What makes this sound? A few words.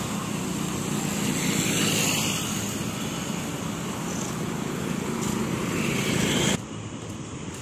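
traffic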